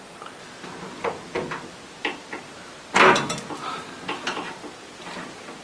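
Handling noises from a microwave oven's power cord and plug: a scatter of light clicks and taps, with one much louder knock about three seconds in.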